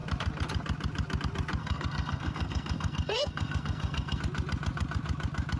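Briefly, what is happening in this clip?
Single-cylinder diesel engine of a two-wheel walking tractor running steadily with a rapid, even beat while it pulls a plow through wet paddy soil.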